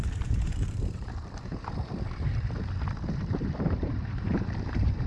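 Wind rushing over the microphone and tyres rumbling over a dirt trail as a mountain bike rides at speed, with light rattles from the bike.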